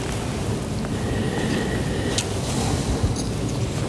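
Steady low rumble and hiss of room background noise, with a few faint clicks and rustles.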